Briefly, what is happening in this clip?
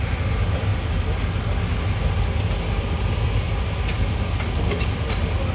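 A steady low machine rumble.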